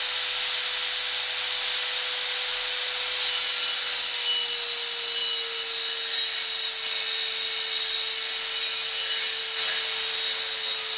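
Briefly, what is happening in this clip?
Small bench-mounted power saw running steadily.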